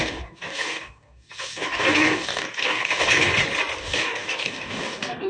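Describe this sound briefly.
A short-handled broom with soft blue bristles swishing over a rough concrete floor in uneven runs of strokes, with short pauses between them.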